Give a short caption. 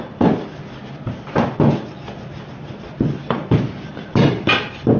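Wooden rolling pin rolling out pastry dough on a stainless steel worktop.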